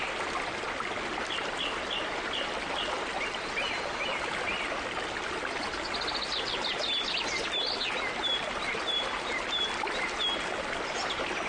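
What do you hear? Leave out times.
Steady running water.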